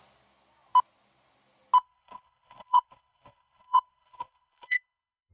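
Film-leader countdown beeps: five short, identical beeps one second apart, one for each number, then a sixth, higher-pitched beep a second later that marks the end of the count.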